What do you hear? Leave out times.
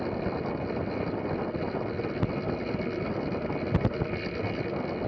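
Steady rush of wind on the microphone and tyre rumble from track bikes running fast on a wooden velodrome surface, with a few light knocks.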